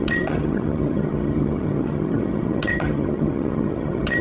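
Spektrum DX9 radio transmitter's scroll wheel being clicked three times, each click a quick double click with a short high beep from the transmitter as it steps through its menu. A steady low background hum runs under the clicks.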